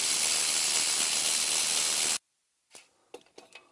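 A steady, loud hiss that cuts off sharply about two and a half seconds in, followed by a moment of total silence and a few faint clicks.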